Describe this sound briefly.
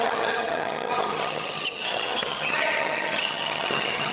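Badminton doubles rally: repeated sharp racket strikes on the shuttlecock and squeaks of shoes on the hall floor, with a background of voices in a large sports hall.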